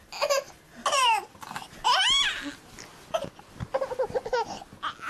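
A baby's voice babbling and crying in short high-pitched bursts, with a loud squeal that rises and falls about two seconds in.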